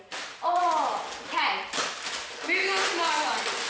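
Children's voices talking and exclaiming, mixed with short noisy rips and rustles of wrapping paper being torn off a present.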